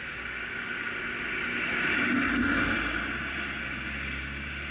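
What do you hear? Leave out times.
A vehicle passing close by.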